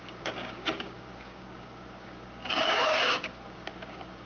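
A Stihl 2-in-1 chain file guide drawn once across a chainsaw cutter tooth, one short rasping scrape of the file about two-thirds of the way in, sharpening the tooth's cutting edge. Two faint clicks come about half a second and a second in.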